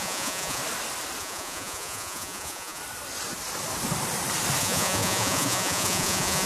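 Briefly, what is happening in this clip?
Ocean surf washing onto a beach: a steady hiss of water.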